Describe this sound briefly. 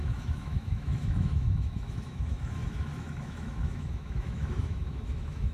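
Uneven low rumbling noise, with a faint steady high-pitched whine above it.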